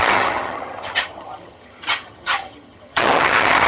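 Single shots from an M16 rifle: the echo of a shot just fired dies away, then one loud shot about three seconds in rings out with a long echoing tail. Three fainter short cracks fall in between.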